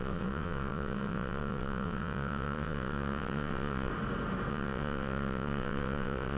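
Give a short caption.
Street stock race car's V8 engine heard from inside the cockpit, running loud and steady at a nearly even pitch.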